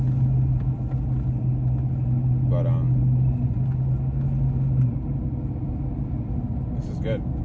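Car cabin noise while driving: a steady low drone with road rumble beneath it, the drone dropping away about four and a half seconds in while the rumble continues.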